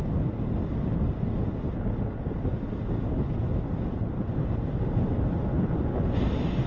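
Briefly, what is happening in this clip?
Motor scooter ridden hard at speed, wind rushing over the camera microphone and covering most of the engine note.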